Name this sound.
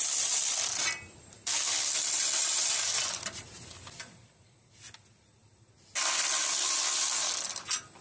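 hiss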